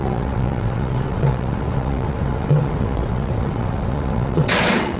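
Light knocks from a spoon and silicone muffin cups as blueberry batter is portioned into them, twice in the first three seconds, then a short, louder clatter near the end, over a steady low hum.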